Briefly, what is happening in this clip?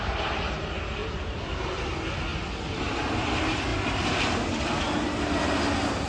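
Twin-engine jet airliner passing low on final approach.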